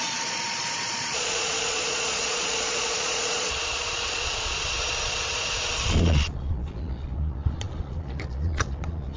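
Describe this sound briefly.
Die grinder running steadily with an aluminium-cutting bit, porting the aluminium intake ports of a Honda cylinder head: a steady hiss with a faint whine.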